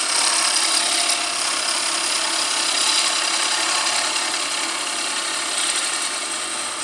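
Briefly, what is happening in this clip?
A bowl gouge cuts inside a spinning green maple bowl on a STRATOS XL wood lathe, giving a steady hiss of shavings being peeled off over the hum of the running lathe.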